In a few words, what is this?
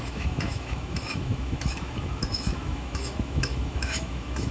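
cutlery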